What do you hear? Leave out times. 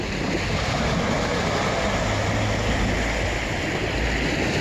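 Small waves washing onto a pebble beach, a steady hiss of surf, with a low wind rumble on the microphone.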